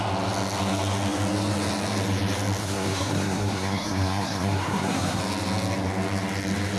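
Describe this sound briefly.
Steady engine drone with a constant low hum and a wavering pitch, holding at one loudness throughout.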